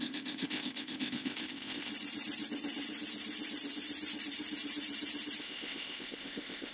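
A Wiedemann cup (ring) tool cutting end grain on a spinning wood-lathe bowl blank, giving a steady hiss of cutting over the lathe's hum. The cut pulses quickly at first, about seven beats a second, then evens out about one and a half seconds in.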